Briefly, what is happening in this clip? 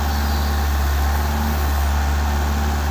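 Doosan DX55 mini excavator's Yanmar 4TNV diesel engine running steadily while the machine digs.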